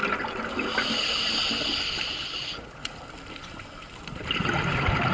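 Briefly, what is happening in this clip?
A scuba diver breathing through a regulator underwater.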